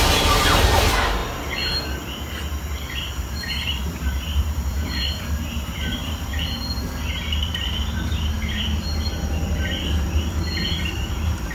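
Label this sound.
night chorus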